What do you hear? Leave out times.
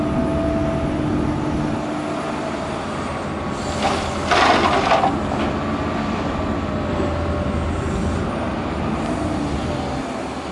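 Hitachi Zaxis 350 excavator's diesel engine and hydraulics running under load as it digs and swings, the drone rising and falling in pitch.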